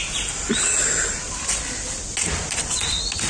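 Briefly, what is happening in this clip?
Outdoor ambience.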